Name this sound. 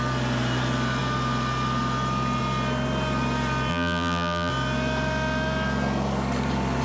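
tractor engine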